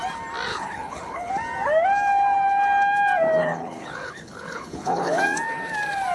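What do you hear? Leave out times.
Coyote howling.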